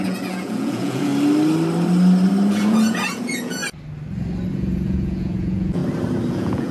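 A motor vehicle engine accelerating, its pitch rising steadily for about three seconds, with a few light clanks near the middle. It then gives way to a steady engine drone.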